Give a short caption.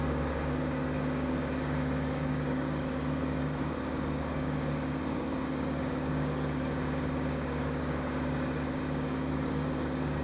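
Land Rover Defender 110's 300Tdi four-cylinder turbodiesel engine running steadily while driving, heard from inside the cab.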